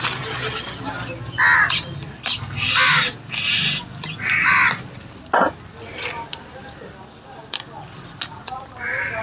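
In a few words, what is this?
crow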